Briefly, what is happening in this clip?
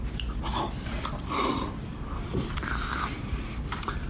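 A person's breathing and mouth noises close to the microphone, in short irregular bursts.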